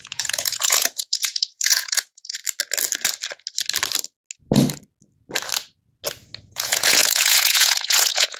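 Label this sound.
plastic wrapper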